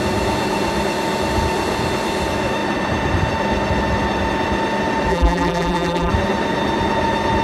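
Ninja Creami ice cream maker running its Ice Cream program, its motor driving the paddle through the frozen tub: a steady, high-pitched mechanical whine with several fixed tones.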